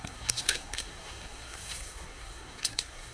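A beagle gnawing on a bone: irregular sharp crunches and clicks of teeth on bone, several in quick succession just under half a second in and two more about two and a half seconds in, over a steady low hum.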